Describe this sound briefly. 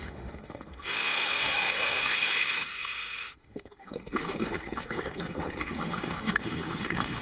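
Scuba regulator breathing underwater.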